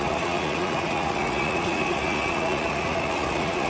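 A steady hum with a constant low tone and an even hiss, which fits a wall-mounted window air conditioner running.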